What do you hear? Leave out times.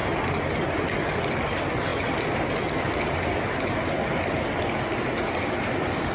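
An MTH O-gauge model train rolls past close by, its cars' wheels rumbling and clicking along the track.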